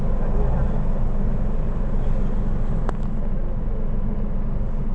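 Steady low rumble of a car heard from inside its cabin, with a single sharp click about three seconds in.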